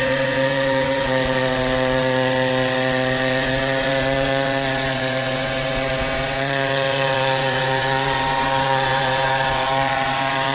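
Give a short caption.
Stihl 070 two-stroke chainsaw freehand-milling a log lengthwise under load.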